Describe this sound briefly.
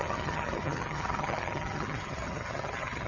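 Mosquito ultralight single-seat helicopter running, with rotor noise and a steady whine.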